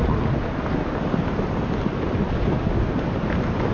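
Steady, loud rush of wind buffeting the microphone, heaviest in the low rumble.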